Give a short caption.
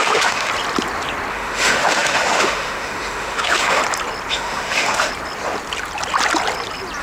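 Shallow stream water splashing and sloshing in irregular bursts as a person wades through it and reaches into it, over a steady trickle of flowing water.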